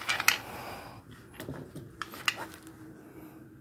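Light handling noise of small parts being moved about on a steel bicycle-trailer frame: a few scattered clicks and rustles, the sharpest near the first half second.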